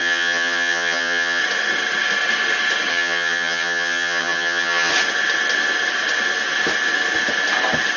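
Electric stand mixer running steadily with a high whine while its beater works a thick energy-bar dough of oats, peanut butter and chocolate.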